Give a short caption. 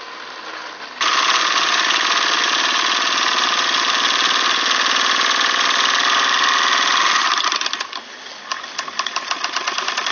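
Gas-fired live-steam model traction engine (Mercer type 2) running.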